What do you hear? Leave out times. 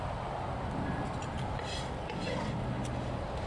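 Wooden spoon stirring and scraping rice in a non-stick frying pan, with a few sharp clicks and scrapes.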